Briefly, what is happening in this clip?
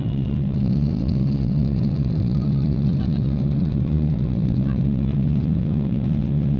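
Cabin noise inside a Boeing 737-800 moving on the ground: the CFM56-7B jet engines and airframe give a loud, steady low rumble.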